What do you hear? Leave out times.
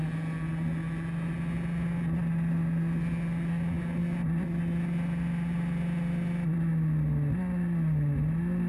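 Racing scooter's engine running hard under the onboard camera, holding a steady high note.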